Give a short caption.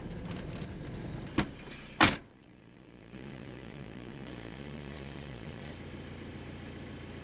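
Car driving on a dirt track, heard from inside the cabin: road noise with a run of sharp knocks and rattles.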